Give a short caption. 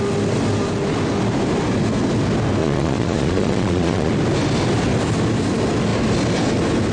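Double-stack intermodal freight cars rolling past close by: a steady, loud rumble and clatter of steel wheels on rail, with drawn-out wheel squeal rising and fading at times.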